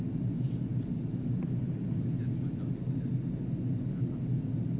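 Airbus A330-300 passenger cabin noise on approach: a steady low rumble of engines and airflow, heard from a window seat beside the wing.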